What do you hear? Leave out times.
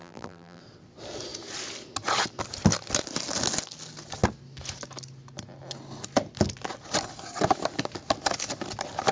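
Plastic shrink-wrap being cut and torn off a sealed 2011-12 Fleer Retro basketball trading-card box, with crinkling plastic and many irregular short rustles and snaps as the box is opened and its card packs are handled.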